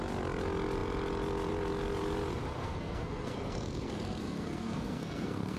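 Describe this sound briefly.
Minibike engine running hard under throttle on a dirt trail, its pitch holding and dipping as the rider rolls on and off.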